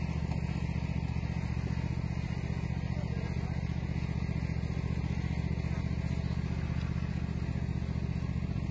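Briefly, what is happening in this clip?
An engine running steadily at an even speed, a constant low drone that does not rise or fall, while the sugar cane mill turns.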